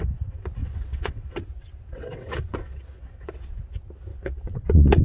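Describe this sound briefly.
Hands working a plastic fuse-box cover and wiring beside a car battery: scattered clicks, knocks and rustles of plastic and wire.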